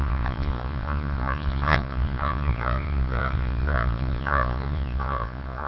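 Geese honking repeatedly, a short call roughly every half second, over a low steady rumble; it fades out near the end.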